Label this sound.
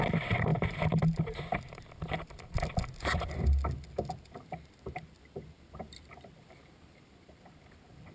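kayak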